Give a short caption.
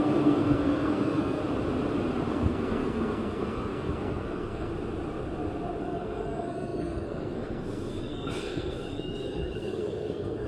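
Santiago Metro NS-2004 train running through a tunnel, heard from inside the driver's cab.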